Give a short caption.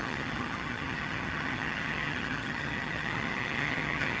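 Gas drilling rig machinery running on the well pad: a steady industrial drone with a hum and high whining tones that slowly rise and fall.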